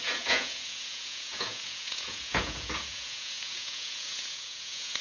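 Lamb saddle chops sizzling on a hot ridged grill pan, a steady hiss. Several short clicks and knocks from metal tongs on the pan break through it, the loudest about two and a half seconds in.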